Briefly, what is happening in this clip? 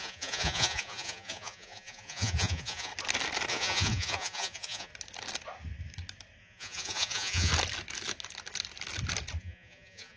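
Plastic jelly-candy packets crinkling in gloved hands in long bursts, with a packet being torn open. Soft low bumps come from the packets being handled and set down.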